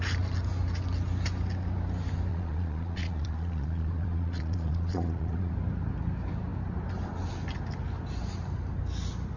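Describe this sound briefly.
Road traffic on a busy multi-lane street: a steady low rumble of passing cars' engines and tyres. Scattered light clicks and scuffs are heard over it.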